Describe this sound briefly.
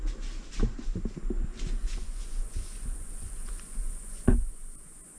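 Handling knocks and rustles as a 360 camera is set down among plants.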